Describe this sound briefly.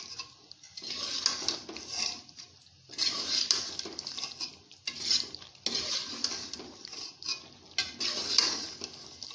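Metal spoon scraping and clinking against a metal pot while stirring a thick mixture of diced potatoes.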